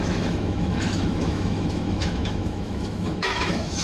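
Steady low rumble and hum of a busy indoor space, with a couple of brief clattering sounds near the end.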